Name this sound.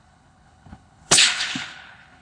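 rifle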